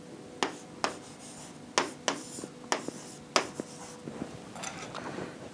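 Stylus pen tapping and sliding on the glass of an interactive touchscreen whiteboard while capital letters are written: a run of light, sharp clicks, a few a second, starting about half a second in, with faint scratchy strokes between them.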